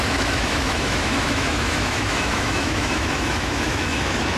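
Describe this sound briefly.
Freight train of enclosed autorack cars rolling past close by: the steady, loud noise of steel wheels running on the rails, with faint thin high ringing tones held above it.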